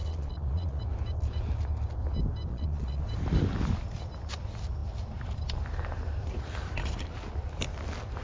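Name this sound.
metal detector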